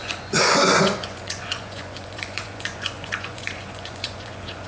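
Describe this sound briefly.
Sphynx cat chewing raw day-old chicks from a bowl: a run of small crunches and clicks.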